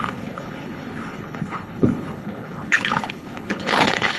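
Crunching of snow and ice: a soft thump about two seconds in, then two short, loud crunches about three and four seconds in.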